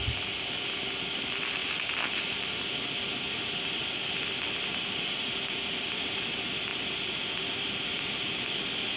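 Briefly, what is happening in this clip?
TIG welding arc on 4130 chromoly tubing, hissing steadily as the bead is laid.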